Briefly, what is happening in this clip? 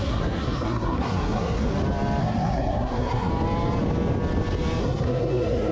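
Aprilia RS250's two-stroke V-twin engine at racing speed, its pitch climbing again and again as it accelerates through the gears, with short wavering drops as it shifts down.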